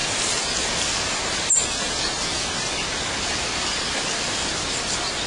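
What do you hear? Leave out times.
Birds chirping over a steady hiss.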